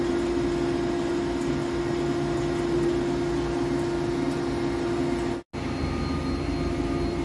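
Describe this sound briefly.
Heavy CNC lathe (Hankook PROTEC-9NC) running: a steady machine noise with a held hum.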